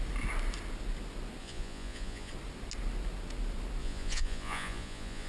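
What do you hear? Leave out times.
Three sharp clicks of climbing hardware on the rigging, with brief rustling of rope and glove after the first and last, over a low steady rumble.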